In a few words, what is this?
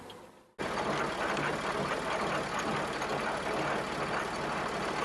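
vehicle engine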